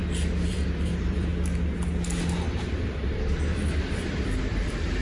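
A straight razor scraping over a lathered scalp in short strokes, over a steady low rumble with a hum that stops about halfway through.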